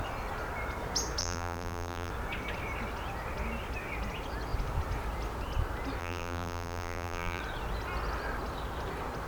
river bed, Drava - almost dark, birds above the river, swans, crows, ducks